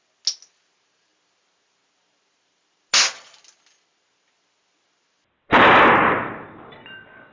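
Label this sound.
air rifle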